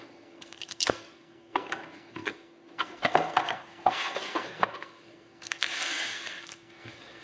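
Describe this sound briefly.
Upper Deck Series 1 hockey card packs in shiny wrappers crinkling and rustling in irregular bursts as they are pulled from the cardboard box and stacked, with sharp clicks and taps as packs are set down on the table.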